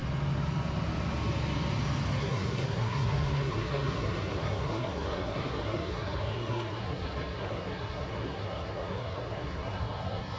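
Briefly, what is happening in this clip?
Large tractor pulling a combined cultivator seed drill across tilled soil, its engine running steadily under load as it passes.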